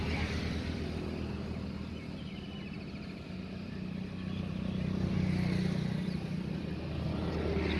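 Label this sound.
locomotive horn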